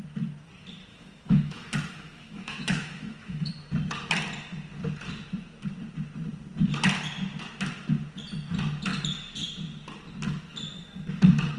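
A squash rally: the ball is struck by rackets and smacks off the walls with sharp cracks about a second apart, while the players' shoes squeak and thud on the hardwood court floor.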